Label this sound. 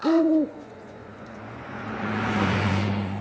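truck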